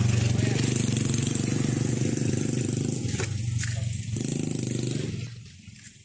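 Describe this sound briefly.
Yamaha motor scooter's engine idling steadily under men's conversation.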